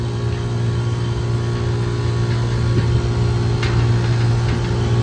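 Rooftop air-conditioning unit running with a steady low hum from its compressor, with a couple of faint clicks in the middle.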